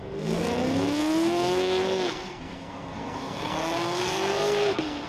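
A car accelerating hard: its engine revs climb steeply, drop sharply at an upshift about two and a half seconds in, then climb again through the next gear before another shift near the end, with a loud rasping exhaust.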